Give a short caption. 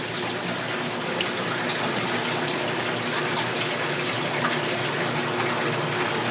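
1978 Maytag washer filling its tub: a steady rush of water pouring in.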